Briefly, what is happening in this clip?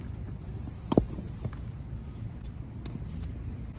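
Tennis ball and racket sounds.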